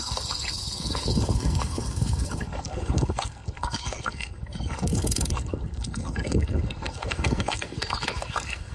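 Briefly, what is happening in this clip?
Canoe paddles dipping and pulling through calm water, with splashes, drips and occasional light knocks of paddle against the hull.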